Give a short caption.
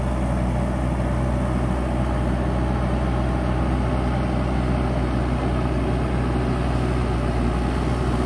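JCB 3DX backhoe loader's diesel engine running steadily while it pushes dirt with its front bucket.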